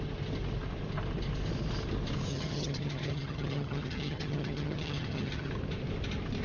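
Small car heard from inside the cabin, its engine and tyres making a steady low rumble while it drives slowly over a rough dirt track, with frequent small knocks and rattles from the body over the bumps.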